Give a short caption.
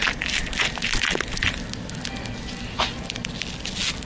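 Close, faint crackling and popping of foam bubbles as fingers squish and rub foam over the ears of a binaural microphone.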